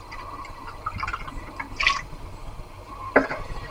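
Light beer poured from an aluminium can into a glass: a faint trickle and fizz, with scattered small ticks and pops.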